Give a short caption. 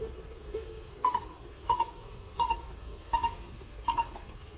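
Coucal hooting.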